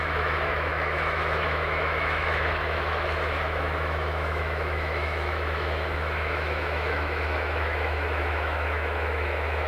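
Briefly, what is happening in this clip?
Lockheed C-130J Hercules's four Rolls-Royce AE 2100D3 turboprops running at taxi power: a steady propeller drone with a held hum of blade tones.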